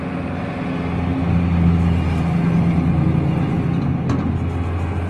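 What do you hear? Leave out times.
Bobcat T190 tracked skid steer loader's diesel engine running, its revs rising and falling as it drives and works the bucket.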